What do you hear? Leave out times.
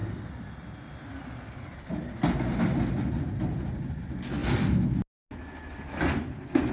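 Front-loader garbage truck working a dumpster with its diesel engine and hydraulic arms.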